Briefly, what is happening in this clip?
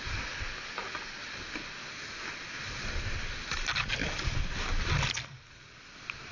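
Whitewater rushing and splashing around a kayak running rapids, heard close up from a camera on the boat, with sharp splashes now and then.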